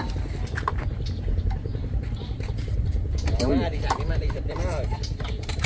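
A vehicle engine idling as a low, steady rumble, with faint voices a few seconds in.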